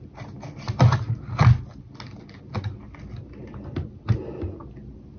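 Plastic spoon scraping and tapping in a small plastic dessert cup while scooping up chocolate mousse and cookie crumble: irregular light clicks, with two louder knocks about a second and a half and one and a half seconds in.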